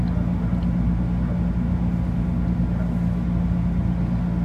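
Steady low background hum with a faint even hiss: room noise, with no distinct events.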